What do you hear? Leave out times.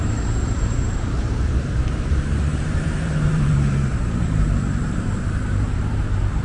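City street traffic: engines running and vehicles passing.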